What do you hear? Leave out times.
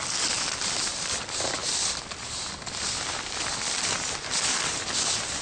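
Tent fabric of a small Splav one-man tent rustling and crinkling in irregular bursts as it is spread out and pitched, with scuffing steps on the forest floor and occasional light clicks and knocks.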